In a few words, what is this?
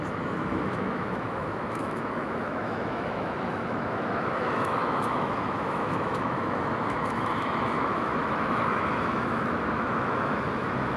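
traffic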